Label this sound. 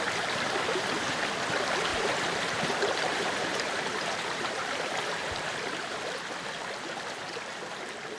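rushing noise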